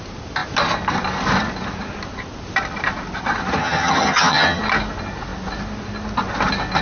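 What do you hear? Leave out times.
Irregular clicks and clatters of small hard objects being handled and knocked together.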